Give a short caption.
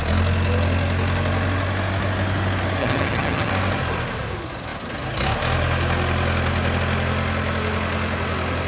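JCB 3CX backhoe loader's diesel engine working under load.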